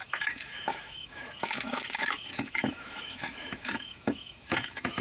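Sticks of fatwood and a knife being handled: sharp clicks and clacks of wood on wood, with a longer scraping burst about two seconds in. Crickets chirp steadily in the background.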